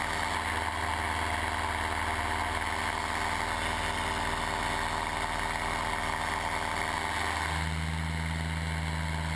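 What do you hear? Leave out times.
Paramotor engine and propeller running steadily in flight.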